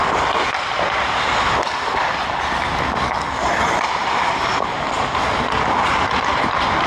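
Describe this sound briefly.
Ice hockey play on an indoor rink: skate blades scraping and carving the ice, with sharp clacks of sticks and puck.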